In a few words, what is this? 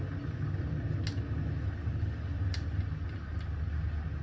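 rocker arm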